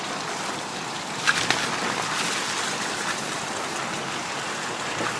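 Off-road vehicle driving along a muddy, half-frozen dirt track: a steady rush of engine and tyre noise through mud and slush, with two sharp knocks about one and a half seconds in.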